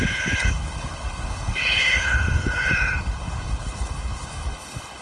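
A cat meowing twice, two long, high, fairly even meows about a second apart, each lasting about a second and a half. A low rumble runs underneath.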